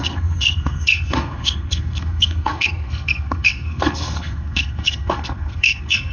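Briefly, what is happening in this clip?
Tennis balls struck by rackets and bouncing on a hard court during a baseline rally.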